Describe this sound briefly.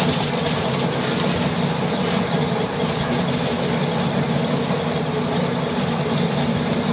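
Hand scrubbing the solder side of a television circuit board to clean it.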